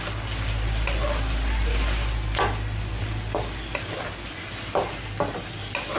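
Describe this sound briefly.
Shrimp frying in garlic butter in a metal wok, a steady sizzle, while a wooden spatula stirs them.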